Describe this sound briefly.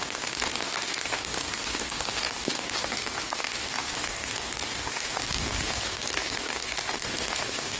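Steady rain falling on pond water and wet grass, with many close, separate drop impacts.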